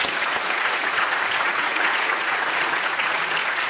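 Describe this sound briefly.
Church congregation applauding, breaking out at once and holding steady.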